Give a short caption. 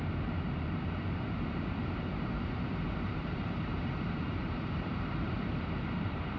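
Steady cabin drone of a Boeing 737-800 in flight, its CFM56-7B turbofan engines and the rushing airflow heard from a seat over the wing, with a constant low hum beneath an even roar.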